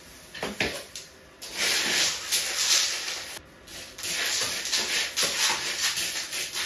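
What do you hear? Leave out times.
Household clatter of a pet bowl being washed and filled: knocks and clicks.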